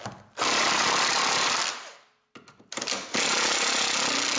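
Electric impact driver hammering on a bolt in two long bursts, the first starting about half a second in and the second about three seconds later, with a few short stutters of the tool between.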